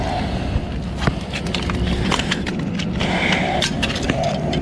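Landing net and a large starry flounder being lifted onto and handled on a concrete breakwater: scattered knocks, taps and scrapes, two sharper knocks standing out after about two seconds and near four seconds, over a steady low hum.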